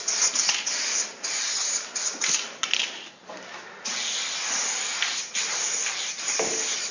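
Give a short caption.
Aerosol spray-paint can hissing in many short bursts, each cut off sharply.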